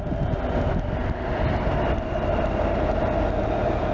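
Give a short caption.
Honda NC750X motorcycle's parallel-twin engine running steadily on the move, with road and wind noise.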